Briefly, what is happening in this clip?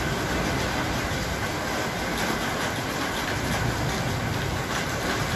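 Heavy rain pouring steadily, a continuous dense hiss.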